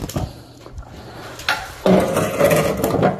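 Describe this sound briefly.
Metal clanking as a removed Subaru EJ25 exhaust manifold and its thin sheet-metal heat shield are set down and handled on the floor.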